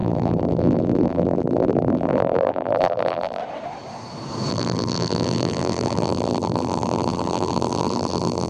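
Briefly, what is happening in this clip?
Dassault Mirage 2000 jet engine, first loud on the runway with the jet nose-high.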